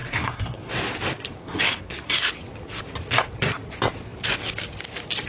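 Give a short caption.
Fresh ears of corn being trimmed and handled on a cutting board: irregular crunching, crackling and scraping of husks and cobs, with sharp knocks now and then.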